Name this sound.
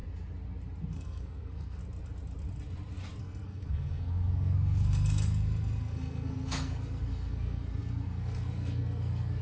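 train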